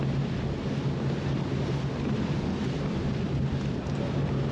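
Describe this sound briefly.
Steady wind buffeting the microphone, with the rolling rumble of bicycle tyres on brick paving and a steady low hum.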